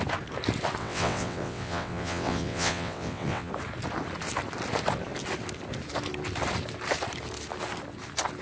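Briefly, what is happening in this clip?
A person's footsteps walking at a steady pace over dirt and dry grass, a run of short irregular steps.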